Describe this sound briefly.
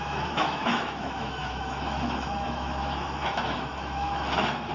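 Hitachi EX200 hydraulic excavator's diesel engine running steadily as its bucket knocks down a brick and concrete house, with repeated crashes and clatters of falling masonry and rubble.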